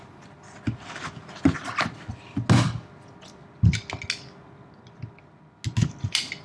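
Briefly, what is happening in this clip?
Cardboard trading-card boxes being opened and handled: the box lid lifted off and the small inner card box pulled out and turned over. Irregular sharp taps, knocks and scrapes of cardboard.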